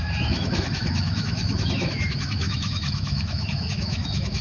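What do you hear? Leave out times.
A steady high drone of insects such as crickets runs throughout, with scattered bird chirps and a rooster crowing faintly.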